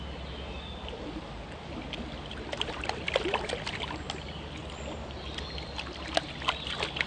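Water splashing and sloshing in short bursts as a small dog is lowered into a creek, about two seconds in and again near the end.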